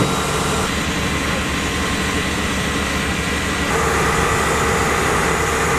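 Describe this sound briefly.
Fire engines running at a standstill: a steady engine drone with a few steady tones above it. The character of the drone changes abruptly several times.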